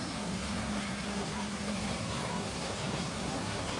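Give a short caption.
Motorboat engine running steadily under way, a low even hum under the rush of wind and water past the hull.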